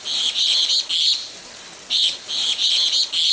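Birds chirping in quick runs of short high-pitched notes, with a pause of about a second midway.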